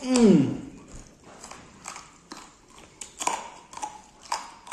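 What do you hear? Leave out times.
Close-up chewing and biting of beef on the bone, with many quick wet mouth clicks and smacks.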